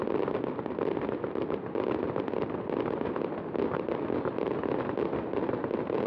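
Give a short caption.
Fireworks display: a dense, continuous barrage of aerial shell bursts and crackle that starts abruptly.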